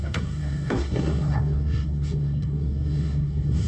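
A sailboat's engine running steadily, a low even drone, with a couple of light knocks in the first second.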